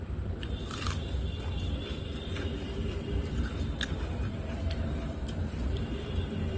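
Close-up eating sounds: chewing, with a crisp bite about half a second in, and fingers mixing rice and curry on a steel plate, giving a few light clicks. A steady low rumble runs underneath.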